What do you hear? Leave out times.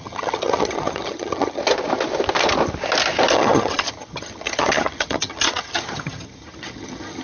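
A hard plastic tool case being handled and opened: a string of sharp clicks and knocks.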